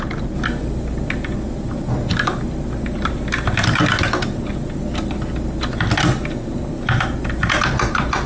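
Computer keyboard typing in short bursts: scattered key presses, a quick run of keystrokes about three and a half seconds in, and a string of separate key presses near the end.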